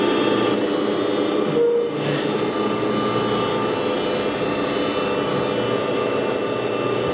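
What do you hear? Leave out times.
SELCO HL7 horizontal baler running: its 15 hp three-phase electric motor and hydraulic pump give a steady hum with several steady tones.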